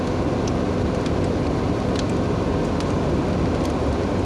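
Steady low rumble of a car interior, with a few faint clicks from a plastic sauce packet being handled.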